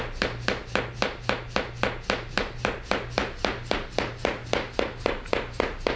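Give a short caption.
Rubber mallet tapping rapidly and evenly on a rod held against the back of the thigh, percussive 'hammer therapy' on the muscle.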